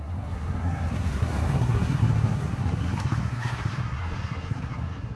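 An SUV driving past close by and pulling away. Its engine and tyre noise swell to a peak about one and a half to two and a half seconds in, then fade.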